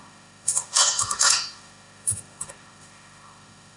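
Computer keyboard keystrokes, faint: a quick run of about half a dozen key clicks about a second in, then two lighter clicks a little later, as text is entered into a field.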